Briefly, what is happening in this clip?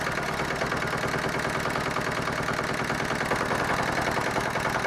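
Small single-cylinder engine of a homemade 4x4 tractor running steadily as the tractor creeps forward.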